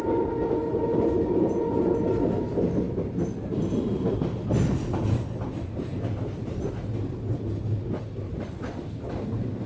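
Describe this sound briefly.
Indian Railways ICF passenger coaches running on the rails.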